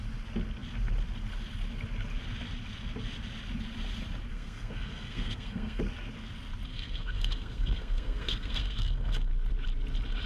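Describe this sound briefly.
Wind buffeting the microphone over the rush and splash of water along the hull of a Tartan 10 sailboat heeled over and sailing hard through choppy waves.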